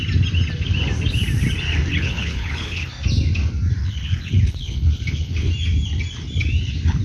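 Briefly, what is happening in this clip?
Many small birds chirping in quick, short calls, several sliding down in pitch, over a loud low rumbling noise.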